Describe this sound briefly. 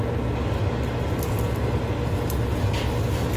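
Shredded cheese sprinkled by hand into a pan of egg and tortilla chips, with faint light patters and a few soft ticks over a steady low hum.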